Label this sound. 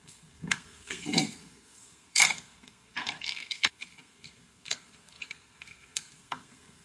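engine parts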